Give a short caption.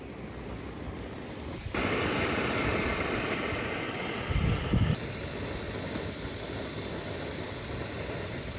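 Jetboil camp stove being lit: four or five sharp igniter clicks.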